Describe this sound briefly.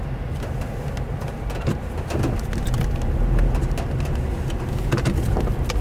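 A large wedge tornado's low, continuous roar, with many brief crackles over it.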